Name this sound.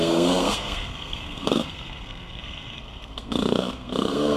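dirt bike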